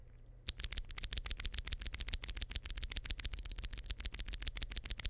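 A single loose Gateron G Pro 2.0 Brown tactile switch pressed rapidly over and over between the fingers, giving a fast, even run of sharp clicks, about ten a second. The clicks start just under a second in and stop just before the end.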